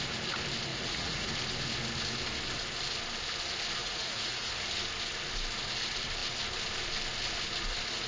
chaudiere-defaut
My water heater is defective and makes noise like hell
machine, boiler, heating, heater